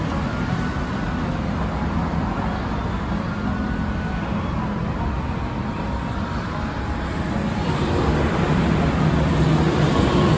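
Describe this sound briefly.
Steady city road-traffic noise.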